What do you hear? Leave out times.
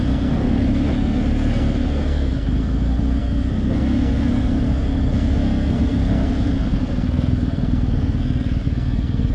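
BMW R1250GS Adventure's boxer-twin engine running at low speed off-road.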